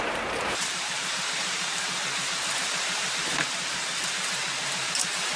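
Steady hiss of heavy typhoon rain. A sharp click comes a little under three and a half seconds in and a fainter one shortly after.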